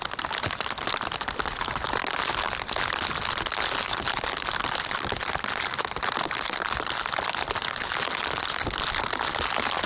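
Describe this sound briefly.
Rain pattering close to the microphone: a dense, steady crackle of many small drop hits.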